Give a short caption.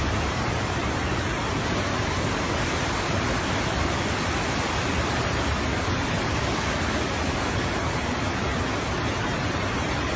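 A large waterfall and its white-water river below: a steady, even rush of falling and churning water.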